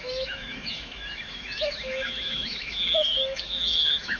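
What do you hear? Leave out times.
A chorus of wild birds singing and calling together.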